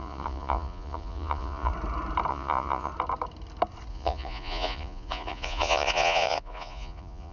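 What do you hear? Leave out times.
Recumbent trike rolling over pavement: a constant low wind rumble on the trike-mounted camera's microphone, with the frame and fittings rattling and clicking over bumps.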